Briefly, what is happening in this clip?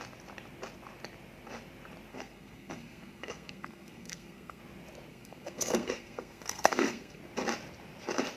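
Biting into and chewing a crisp wafer ice cream cone, a run of small crackly crunches.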